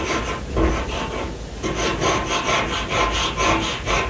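Pastel pencil scratching on Pastelmat paper in short, quick fur strokes, about two a second, faint.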